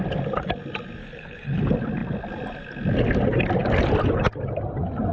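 Underwater bubbling from a scuba diver's regulator exhaust, coming in surges that swell and fade with each breath.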